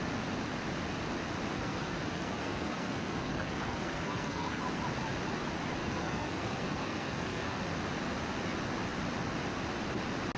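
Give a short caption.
Steady rush of water from Brooks Falls and the Brooks River, an even noise that does not change.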